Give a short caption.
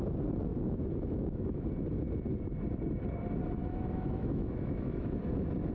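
Caterham Seven race car at full racing speed, heard from the open cockpit: the engine runs hard under dense wind and road rumble, its note rising again and again as it pulls through the gears. A single sharp click comes late on.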